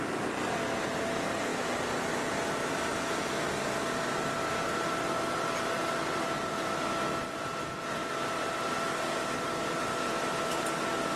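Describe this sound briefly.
Engine-driven hydraulic power unit for Hurst rescue tools running steadily, with a steady whine over it that comes and goes as the tool works.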